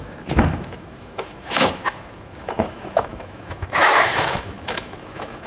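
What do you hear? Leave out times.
Large cardboard box being handled and opened.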